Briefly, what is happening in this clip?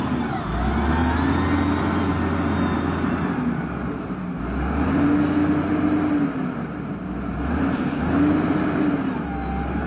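Huina remote-control wheel loader's motors whining as it drives and works its arm, the pitch rising, holding steady and dropping away each time it starts and stops, over a low hum.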